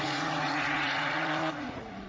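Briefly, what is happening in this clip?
Drift car at full lock: the engine revs climb and fall over and over as the driver works the throttle, and the tyres squeal continuously in a long smoky slide.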